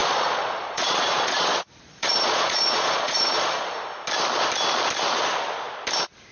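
Caracal C 9mm pistol fired in quick strings of two or three shots, about a dozen in all, each report trailing off in a long echo. High metallic ringing follows the shots, steel targets ringing from hits.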